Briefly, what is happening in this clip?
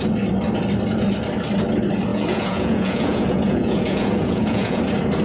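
Single-shaft crusher of a cable granulator running loaded, its toothed rotor chopping scrap cable: a steady machine hum with a constant fine clatter of cut pieces.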